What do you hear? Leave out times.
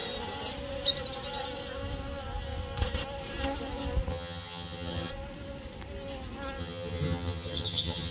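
Honeybees buzzing at a hive entrance: a steady hum of many bees flying in and out of the hive.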